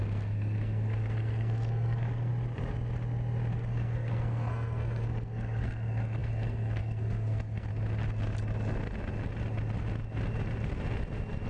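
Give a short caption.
Honda Gold Wing motorcycle engine running steadily at cruising speed, with road and wind noise, heard from the rider's seat.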